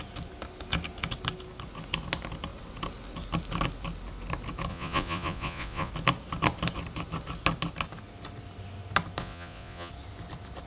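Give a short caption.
Wooden toothpick scraping and picking dirt and oxide crust from the surface of old coins: a dense, irregular run of fine scratchy clicks.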